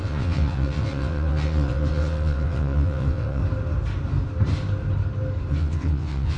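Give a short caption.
Tram running along street track, heard from inside at the rear of the car: a steady low rumble with scattered clicks and knocks from the wheels on the rails.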